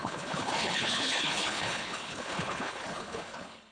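A crowded flock of seabirds, albatrosses among them, calling over one another while squabbling over food on the water: many wavering calls overlapping, loudest about a second in and fading away near the end.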